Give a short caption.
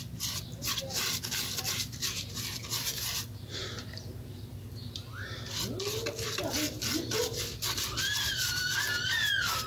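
A paintbrush scraping quick, repeated strokes of wet cement slurry onto the rough inside of a cement plant pot. A few wavering, gliding animal calls sound over it several times.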